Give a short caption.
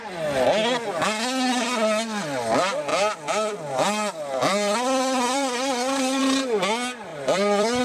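RCMax 71cc two-stroke petrol engine of a Losi 5ive-T RC truck revving up and down over and over as the throttle is worked on and off.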